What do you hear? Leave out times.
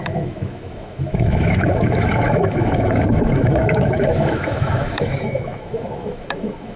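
Scuba diver's regulator breathing heard underwater.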